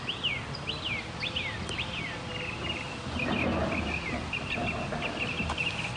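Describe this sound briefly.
Small birds chirping in quick repeated notes, over a faint steady hum.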